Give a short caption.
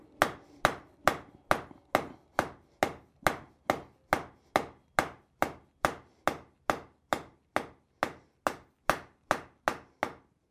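Blacksmith's hand hammer striking a red-hot steel bar on the anvil.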